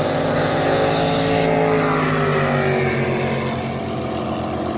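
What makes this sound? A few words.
jet boat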